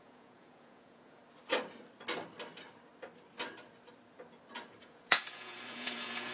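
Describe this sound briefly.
Stick (arc) welder: a few short crackling sputters as the electrode is struck against the work.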